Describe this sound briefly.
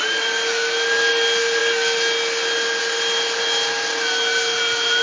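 PrettyCare W100 cordless stick vacuum switched on after a few faint clicks.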